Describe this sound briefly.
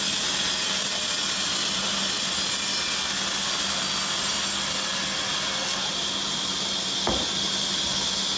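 A large band saw runs steadily while it rip-cuts willow logs into slabs for cricket bat clefts. A high cutting noise comes and goes in long stretches as the blade passes through the wood.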